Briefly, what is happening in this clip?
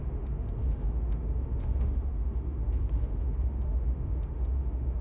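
Steady low rumble of a car driving, heard from inside the cabin, with frequent irregular light clicks and knocks over it.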